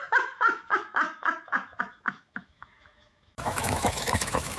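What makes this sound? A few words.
laughter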